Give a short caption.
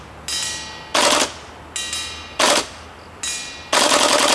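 Tokyo Marui CQBR Block 1 gas blowback airsoft rifle firing.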